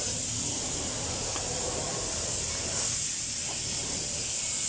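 Steady hiss, with a faint light click about one and a half seconds in.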